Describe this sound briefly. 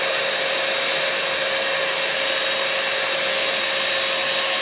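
Hair dryer running steadily, blowing wet acrylic paint across a canvas in a Dutch pour.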